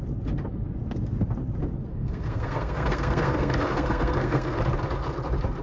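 Automatic car wash heard from inside the car: a steady low rumble, then about two seconds in, water spray hits the roof and windows and the sound grows louder and hissier, like heavy rain on the car.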